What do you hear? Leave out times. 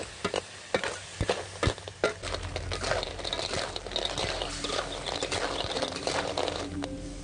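Blood cockles, chillies and greens sizzling as they are stir-fried in a metal wok, with many clicks and scrapes of a metal spatula against the pan and the cockle shells.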